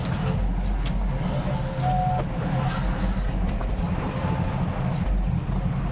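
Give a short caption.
Yanmar ViO25 mini excavator's three-cylinder diesel engine running steadily while it works, with scattered short clicks and knocks over it.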